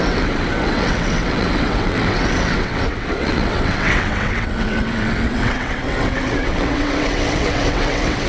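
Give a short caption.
Extra 330SC model aeroplane's motor and propeller droning in flight under heavy wind rush on its wing-mounted keychain camera.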